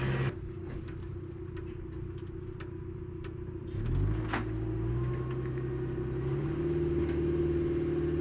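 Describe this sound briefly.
Diesel engine of a mini excavator or tractor running, its pitch shifting a few times.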